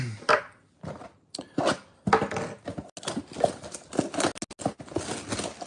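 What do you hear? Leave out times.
Hands tearing open a cardboard baseball-card box (a 2022 Bowman Mega Box) and its packs: ripping cardboard and crinkling wrappers.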